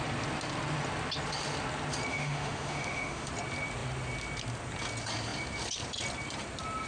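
Small cage finch moving about a wire birdcage: scattered sharp clicks and taps, a pair a little after the start and a louder cluster about three quarters of the way through, over a steady low hum.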